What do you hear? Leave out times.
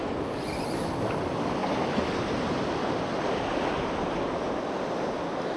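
Gulf surf breaking and washing in the shallows around the microphone, a steady rushing wash, with wind buffeting the microphone.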